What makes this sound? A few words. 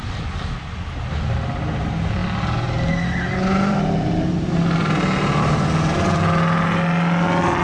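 car engine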